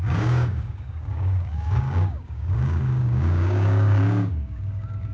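Monster truck engine revving in three loud bursts, the pitch climbing and dropping each time, over a steady low engine drone.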